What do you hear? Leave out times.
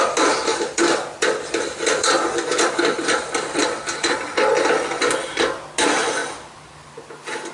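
Metal clicking and clinking of a blue bearing press being unscrewed from a bicycle hub.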